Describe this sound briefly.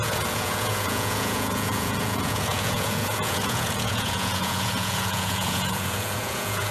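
Stump grinder's engine running hard while its spinning cutter wheel grinds into a fir stump.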